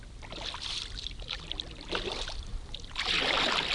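Kayak paddling on calm water: scattered drips and small splashes from the paddle, then a louder swishing paddle stroke about three seconds in.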